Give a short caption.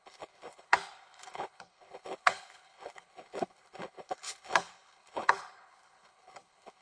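Axe chopping wood: a few light taps.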